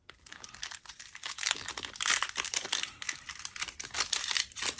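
Foil wrapper of a Yu-Gi-Oh booster pack crinkling as it is handled and opened: a fast, uneven run of faint crackles.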